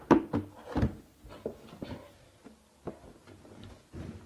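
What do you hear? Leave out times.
Cardboard carton of coffee capsules being handled and opened by hand: irregular knocks and thumps against the table with cardboard flaps being pulled apart.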